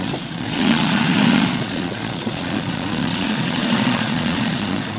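Suzuki Samurai engine running under load as the 4x4 crawls up a rocky ledge, the revs swelling about half a second in and again near the end.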